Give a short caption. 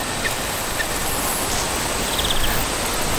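Outdoor field ambience.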